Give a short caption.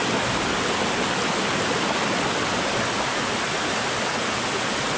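Rushing water of a rocky mountain stream tumbling over boulders, a steady, unbroken rush.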